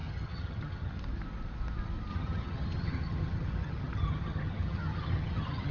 楓樹腳公園, Bade Dist., Taoyuan City - in the Park
in the park, birds sound, traffic sound
Bade District, Taoyuan City, Taiwan, 18 July 2017, 17:41